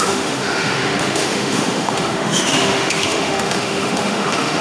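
Badminton rackets striking the shuttlecock in a doubles rally: a few sharp, separate hits, with shoes squeaking briefly on the court floor. Over a steady hall hum.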